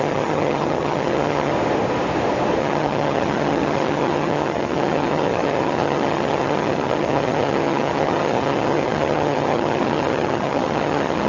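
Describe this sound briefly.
Steady in-flight noise inside a KC-135 tanker's boom operator station: air rushing past the airframe with the drone of the engines, unchanging throughout.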